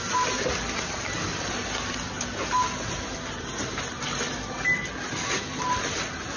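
Supermarket checkout register beeping as a cashier scans groceries: about five short beeps, some higher and some lower in pitch, spaced a second or two apart over steady store background noise.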